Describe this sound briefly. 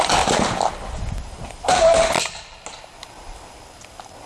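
A paintball player running in the field.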